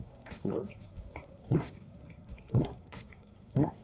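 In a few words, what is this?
pouring soda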